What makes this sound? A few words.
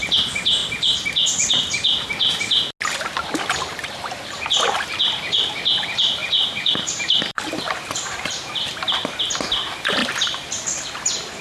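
water splashing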